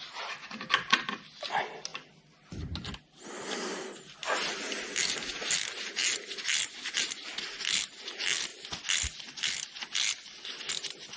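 Hands and a small hand tool working on the underside of the engine: rubbing and scraping, with a quick run of short clicks starting about four and a half seconds in.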